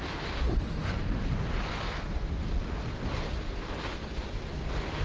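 Wind buffeting the microphone over a steady rush of water spray from a flyboard's jets blasting down into the sea. No engine note stands out.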